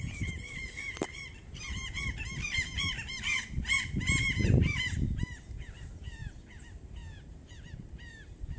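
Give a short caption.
A flock of birds calling from the trees.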